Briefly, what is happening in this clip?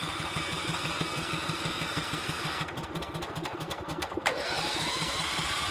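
Electric starter cranking a cold Briggs & Stratton Vanguard 18 hp V-twin engine: the starter whines up to speed and the engine turns over in fast, even chugs without catching.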